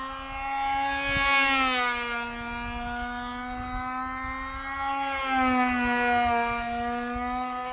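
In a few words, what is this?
model airplane engine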